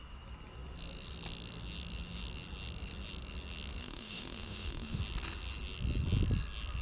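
Fishing reel's drag buzzing with rapid clicks as a hooked fish pulls line off. It starts suddenly about half a second in and runs on steadily.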